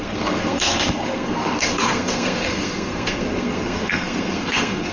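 Sharp clicks and clatter as a CRT television's circuit board and wiring are worked loose by hand from the picture tube's neck. The loudest click comes about a second in, a pair follows around two seconds, and two softer ones come near the end.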